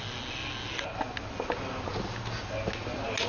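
A few sharp clicks and small knocks from a camera being handled and adjusted, the loudest about half a second in and near the end, over a low steady room hum.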